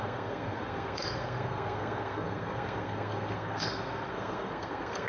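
A spoon lightly clicking against a glass bowl and plate as thick batter is scraped out: two sharp clicks, about a second in and again about three and a half seconds in, with a few fainter ticks, over a low steady hum.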